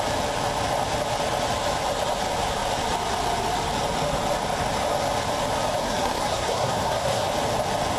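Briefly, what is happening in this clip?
Steady, unbroken rushing drone aboard a bulk carrier ploughing through storm seas: wind over the ship together with its engine, with no distinct wave impacts standing out.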